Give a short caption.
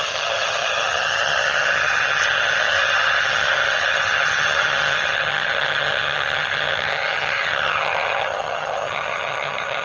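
Huina RC excavator's electric gear motors whining as the boom and cab move.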